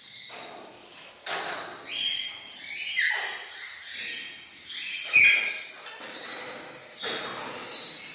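Caged budgerigars and parakeets chattering and chirping. There is a loud thump about five and a half seconds in.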